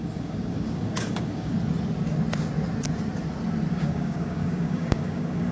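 A steady low hum with a few scattered light clicks and taps.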